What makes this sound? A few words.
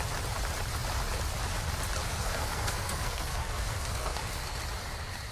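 rain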